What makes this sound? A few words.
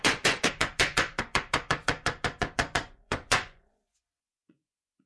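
cleaver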